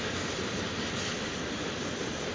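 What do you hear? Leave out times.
Freight train of autorack cars rolling past: a steady, unbroken rumble of steel wheels on the rails as the string of cars goes by.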